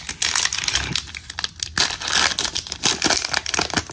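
Foil wrapper of a Donruss basketball trading-card pack being torn open and crinkled by hand: an irregular run of sharp crackles and rustles.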